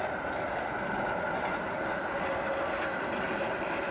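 Gothenburg M32 articulated tram passing close by on street track, its wheels on the rails and its running gear making a steady rumble, with a whine that grows louder near the end.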